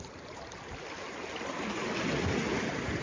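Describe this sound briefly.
Sea water washing and lapping in a strong current, with wind noise on the microphone.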